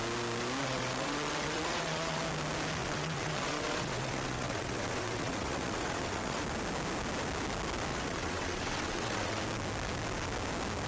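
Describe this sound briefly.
Off-road race buggy's engine heard from inside the cockpit at racing speed, revving up and dropping back repeatedly as the driver accelerates and shifts, over a constant loud rush of wind and track noise.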